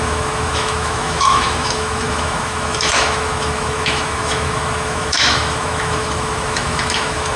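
Hand tools clicking and clinking against the steel spindle nose of a horizontal boring mill: four or five short, sharp metallic clicks, the loudest a little past halfway, over a faint steady hum.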